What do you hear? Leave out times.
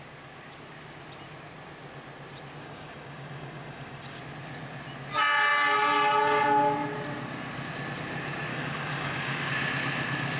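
Diesel-electric locomotive of a departing passenger train approaching.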